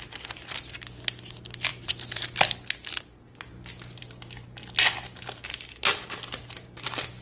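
Wrapper of a baseball card pack crinkling and tearing open in uneven crackles, the loudest about four and a half and five and a half seconds in.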